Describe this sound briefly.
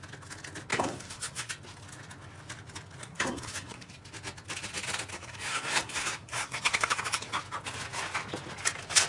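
Utility knife scoring and cutting a stiff cloth-backed 60-grit sanding belt, with scattered clicks and scratchy strokes and the rustle of the belt being flexed.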